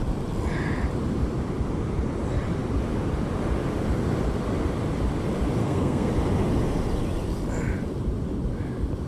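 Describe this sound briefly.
Surf breaking on the beach under a steady, loud rush of wind buffeting the microphone.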